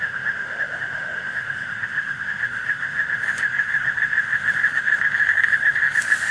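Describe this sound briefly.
Dense night chorus of frogs: a steady, high, fast-pulsing trill from many calling together.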